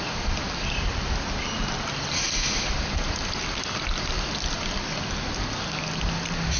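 Hot water poured in a thin stream from a metal kettle into a stainless steel Sierra cup, trickling and splashing onto a block of freeze-dried soup, with two louder spells of splashing, about two and a half seconds in and near the end.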